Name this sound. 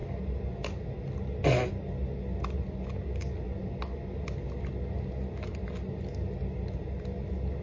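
eyeliner pen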